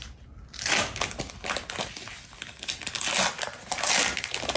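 Foil Pokémon TCG booster pack wrapper crinkling and tearing as it is ripped open by hand, in short bursts starting about half a second in.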